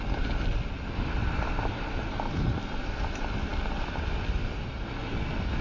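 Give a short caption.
Honda Ruckus scooter riding steadily at about 20 mph on a gravel road: its small four-stroke engine runs under a heavy buffeting of wind on the microphone, with the rumble of tyres on gravel.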